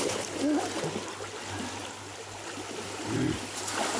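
Rain-swollen creek running fast with a steady rushing sound, with splashing as people wade through the strong current.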